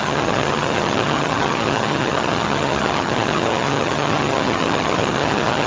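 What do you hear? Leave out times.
Fast mountain river rushing over rocks and boulders.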